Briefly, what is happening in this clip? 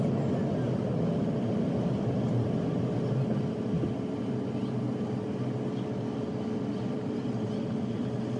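Cabin sound of a Boeing 717-200's Rolls-Royce BR715 jet engines spooling up to takeoff thrust, with a rising whine over a steady drone.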